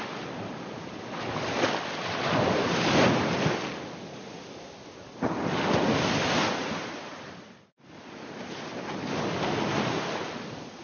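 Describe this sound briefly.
Ocean surf: waves breaking and washing in.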